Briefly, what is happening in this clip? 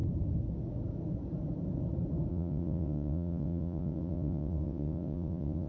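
Steady low rumble of a car driving at highway speed, heard inside the cabin: tyre and road noise on a snow-covered road with the engine under it.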